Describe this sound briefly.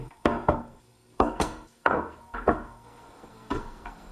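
Tableware knocking and clinking: about nine sharp knocks with short ringing, some close together in pairs, as bowls and dishes are set down and handled for a hot pot meal.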